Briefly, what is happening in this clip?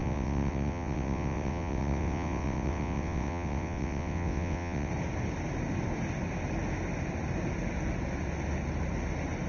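Boat moving along a river.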